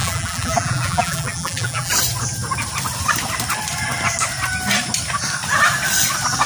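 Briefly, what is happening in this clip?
A flock of free-range native chickens clucking and calling, with scattered short knocks.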